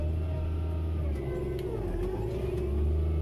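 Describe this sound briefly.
Challenger MT765 tractor's diesel engine running steadily, heard inside the cab.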